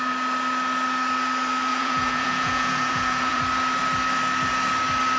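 BASS handheld heat gun running steadily: a rush of blown air with a steady low hum and a higher whine. It is heating a car headlight housing to soften the sealing glue before the lens is pried off.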